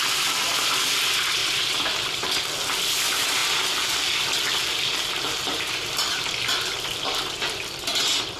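Pieces of bone sizzling in hot oil in a large kazan as they are put in to fry, the first step of Uzbek plov. The sizzle is steady and dense, easing slightly over the last few seconds.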